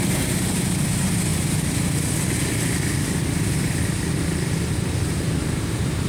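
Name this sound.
road traffic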